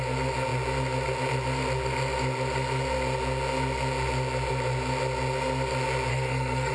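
MikroKopter L4-ME quadcopter's electric motors and propellers running in flight: a loud, steady whirr that holds an even pitch.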